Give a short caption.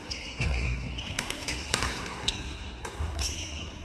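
Badminton play on a wooden gym floor: several sharp racket-on-shuttlecock hits, high rubber-sole squeaks and footfalls.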